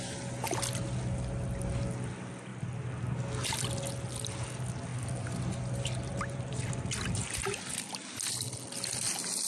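Light splashing and sloshing of shallow pond water as a chain pickerel is netted in a landing net at the bank, with scattered short splashes and rustles, one sharper about three and a half seconds in and a cluster near the end.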